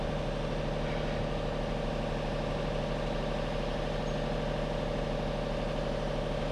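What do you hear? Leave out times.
Heavy crane's diesel engine running at a steady idle.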